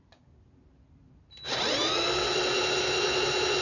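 20 V cordless drill starting about one and a half seconds in, rising quickly in pitch, then running steadily at full speed while turning a wind turbine generator's shaft at about 500 RPM.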